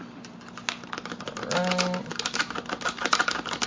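A fork whisking a raw egg in a small plastic tub, the tines ticking rapidly against the sides from about two and a half seconds in. A brief hum sounds just before the ticking starts.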